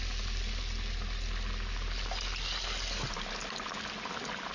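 Battered banana pieces sizzling and bubbling in a wok of hot deep-frying oil, with sharp crackles and pops that grow more frequent in the second half. A low hum underneath cuts off about three seconds in.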